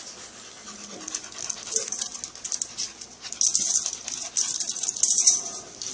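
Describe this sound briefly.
Two small dogs scuffling in play on a rug.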